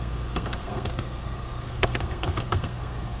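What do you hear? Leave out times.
Typing on a computer keyboard: irregular key clicks in short runs with pauses, over a faint steady low hum.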